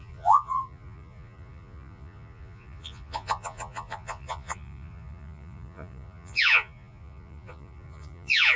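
Congo African grey parrot whistling and clicking: a short rising whistle, then a quick run of clicks, then two loud falling whistles about two seconds apart.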